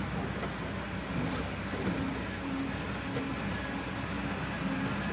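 Kobelco SK200 excavator's diesel engine and hydraulics running under load, with a whine that shifts in pitch as the arm moves. A splash of water comes right at the start as the bucket plunges into the river, and a couple of short knocks follow.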